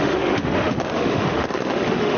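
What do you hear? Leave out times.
Fireworks display.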